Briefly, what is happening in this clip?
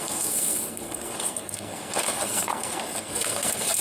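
A person chewing french fries close to the microphone, with irregular short mouth clicks.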